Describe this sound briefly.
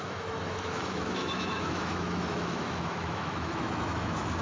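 A motor vehicle passing on a road.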